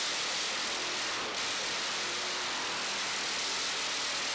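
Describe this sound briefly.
Supercharged top fuel V8 burning nitromethane, running hard through a burnout while its tyres spin in heavy smoke.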